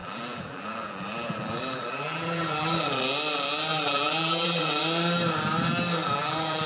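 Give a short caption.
OS 40 FP two-stroke glow engine of a 40-inch RC Yak model plane, turning an 11x4 propeller, running in flight.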